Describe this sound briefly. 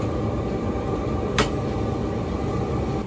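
Metal utensils and tongs clicking and knocking against a steel griddle and serving trays, scattered single strikes over a steady background rumble.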